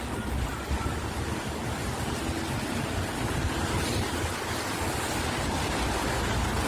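Wind buffeting a phone's microphone outdoors: a steady rushing noise with a low rumble, growing a little louder about halfway through.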